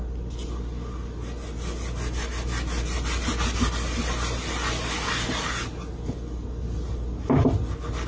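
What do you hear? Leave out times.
Cloth rubbing wax onto a painted wooden pumpkin in quick, even back-and-forth strokes.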